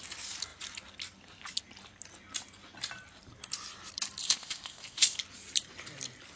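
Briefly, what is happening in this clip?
Someone eating cooked clams from a stainless steel bowl: irregular sharp clicks and clatter of clam shells and chopsticks against each other and the bowl, with chewing.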